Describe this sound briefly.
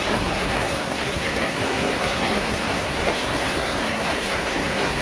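Steady rain falling on a corrugated zinc (seng) roof, an even hiss that keeps the same level throughout.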